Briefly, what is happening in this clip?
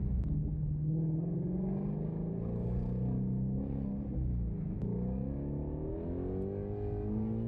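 Shelby GT350's 5.2-litre flat-plane-crank V8 exhaust heard from inside the cabin while driving.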